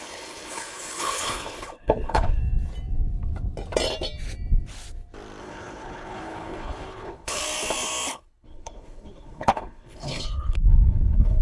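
Power tools working timber deck framing in several short bursts, one with a steady motor whine, and a loud burst of noise about seven and a half seconds in.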